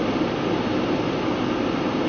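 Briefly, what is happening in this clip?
Steady, loud rushing drone of machinery or moving air, even throughout, with a few faint small clicks of hand tools on metal.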